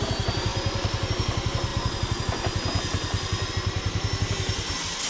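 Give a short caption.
Honda Activa 4G scooter's single-cylinder engine running with a steady, fast putter.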